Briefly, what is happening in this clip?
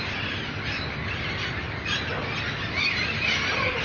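A large flock of wild parrots screeching and squawking all at once, a loud, continuous high-pitched din.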